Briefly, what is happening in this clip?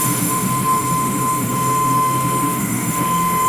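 Automatic tunnel car wash machinery running.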